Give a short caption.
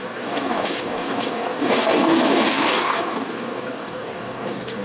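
Crane Hymont toilet flushing.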